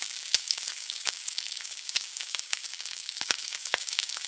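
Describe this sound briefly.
Food frying in hot oil.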